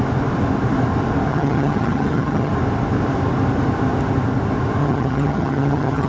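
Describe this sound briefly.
Steady running noise heard from inside a local train's passenger cabin: the rumble of the wheels on the rails and the train's running gear as it travels along the line.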